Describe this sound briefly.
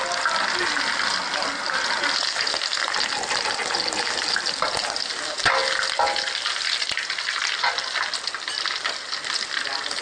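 Bats frying in hot oil: a steady sizzle with crackling and popping throughout.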